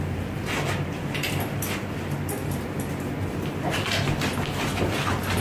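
Young puppies making small yips and squeaks in short scattered bursts, about half a second in and again from about three and a half seconds in, over a steady low hum.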